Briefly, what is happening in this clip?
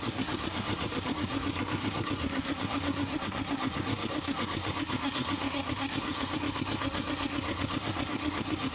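Detroit Diesel 8V71 naturally aspirated two-stroke V8 diesel running steadily on a cold start.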